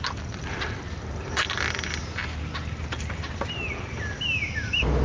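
A light click, then a plastic zip tie pulled tight with a short rasp; a few short falling bird chirps follow.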